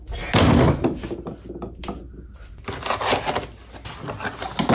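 A cardboard shipping box knocked down onto a table with a sudden thud, then hands rustling and scraping over the cardboard, with another knock near the end.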